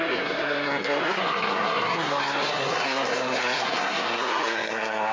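SAAB Safir single-engine propeller trainer flying past overhead, its engine and propeller note dropping in pitch about halfway through as it passes and heads away.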